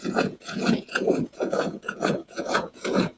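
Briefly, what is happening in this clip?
Hand milking a cow: jets of milk squirting from the teats into a pail.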